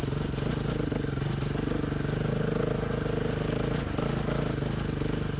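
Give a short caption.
Dual-sport motorcycle engine running under load on a rough uphill dirt track.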